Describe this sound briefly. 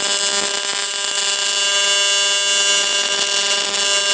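Welding arc on the aluminum transmission case.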